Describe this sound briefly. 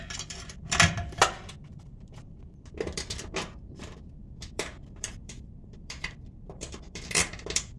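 Irregular small clicks, taps and light metallic rattles as a range cord's wires and ring terminals are handled against an electric range's sheet-metal bracket and terminal block.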